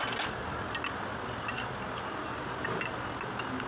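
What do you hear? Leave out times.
Steel wrench clinking against bolts on a tractor's cast-iron front axle housing.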